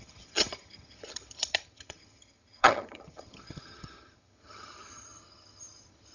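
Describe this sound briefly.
Small cardboard product box handled and turned over in the hands: rubbing and crinkling with a few sharp taps.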